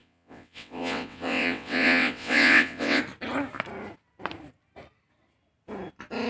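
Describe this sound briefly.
Two puppies play-fighting, growling at each other in two long bouts.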